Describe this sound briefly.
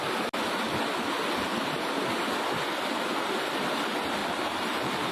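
Running water rushing in a steady, unbroken wash, like a stream or cascade.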